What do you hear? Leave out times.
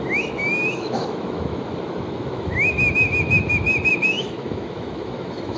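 Cockatiel whistling: a series of short high whistles, many rising sharply into a held note, some in quick runs of two or three, over a steady low hum.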